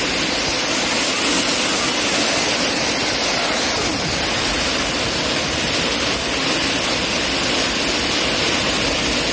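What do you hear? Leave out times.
Three small turbojet engines on a go-kart running hard: a steady rushing roar with a high turbine whine that dips in pitch and climbs back several times as engine speed drops and recovers.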